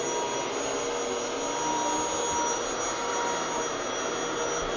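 Upright vacuum cleaner running steadily as it is pushed over carpet: an even rush of air with a constant motor whine.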